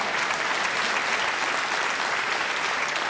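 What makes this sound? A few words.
audience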